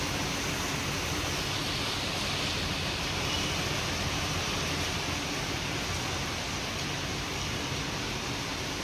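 Steady rain falling on a paved courtyard and pool, an even hiss with a faint low hum beneath it.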